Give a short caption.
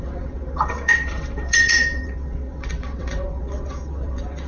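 A few sharp clinks of a paintbrush against a container, two of them ringing briefly.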